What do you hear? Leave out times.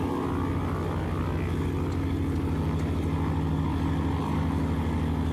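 Cessna 188 agricultural plane's piston engine and propeller running at taxi power, a loud steady drone.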